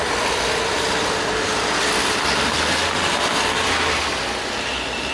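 A car driving across a level crossing, a low rumble that grows louder and peaks about halfway through.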